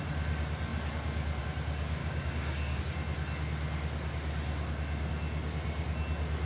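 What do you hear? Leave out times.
Diesel push-pull passenger train pulling out past the platform: double-deck coaches rolling by over a steady low engine drone.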